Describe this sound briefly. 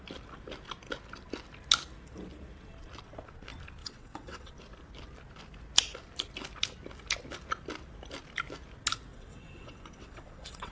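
Close-miked eating of fufu, okra soup and crab: steady chewing broken by irregular sharp crunches and cracks of crab shell being bitten.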